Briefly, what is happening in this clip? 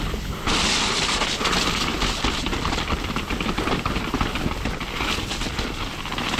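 Mountain bike riding fast down a wet dirt trail: tyres rolling over dirt and leaves, the bike rattling and knocking over bumps, and wind buffeting the camera's microphone.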